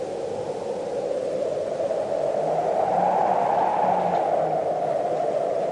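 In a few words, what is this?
rushing noise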